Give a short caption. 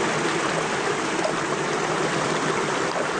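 Shallow rocky stream rushing and splashing over stones.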